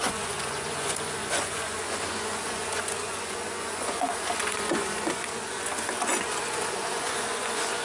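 Honeybees buzzing steadily around an open hive, a low even hum from the colony, with a few faint light clicks scattered through it.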